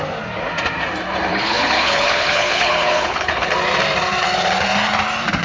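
Two drift cars sliding in tandem, their engines revving high with the pitch rising and falling repeatedly, over the hiss of spinning, sliding tyres.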